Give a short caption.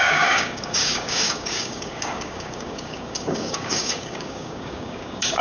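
Eating sounds: a wooden spoon clicking against a stainless steel pot and a small plate, with slurping and chewing of hot stew.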